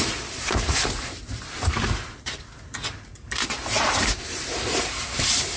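Rustling of a glossy paper magazine handled by hand: the cover is lifted and pages turned, with a string of irregular short rustles and light taps.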